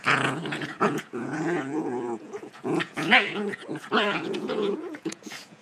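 Puppies growling in rough play, in several snarling runs whose pitch wavers up and down, stopping about five and a half seconds in.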